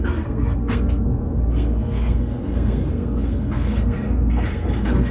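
Low steady hum of room tone with a few faint, soft rustles.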